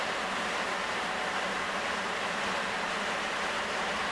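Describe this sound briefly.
Sapporo subway Type 9000 rubber-tyred train running steadily through the tunnel between stations, heard from inside the car: an even rushing of tyres and air that neither rises nor falls.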